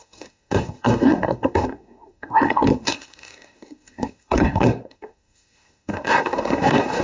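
Clear plastic blister-pack trays being handled and put down: irregular knocks and crinkles, then a longer stretch of steady crinkling near the end.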